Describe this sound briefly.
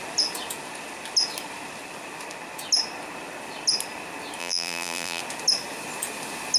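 A small songbird chirping over and over.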